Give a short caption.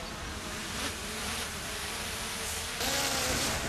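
Heavy dump truck's diesel engine running.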